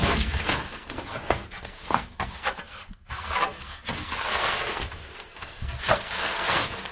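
A new rubber-backed trunk mat being unfolded and spread over the trunk floor by hand: irregular rustling and scuffing, with a few dull thumps as it flops down, the heaviest near the start.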